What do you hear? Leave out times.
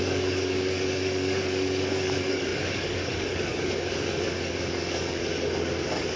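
Sport motorcycle engine running at a steady cruise, with wind rushing over the microphone.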